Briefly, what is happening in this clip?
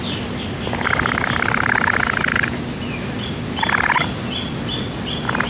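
Baby raccoon chittering in rapid trilling churrs, in three bouts.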